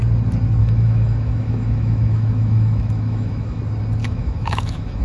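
Low steady hum of a distant motor, strongest for the first three seconds and then easing. Near the end comes a crisp crunch as a fresh cucumber is bitten.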